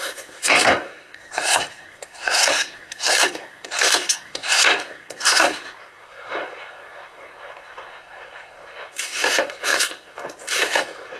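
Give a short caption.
Kitchen knife chopping on a cutting board.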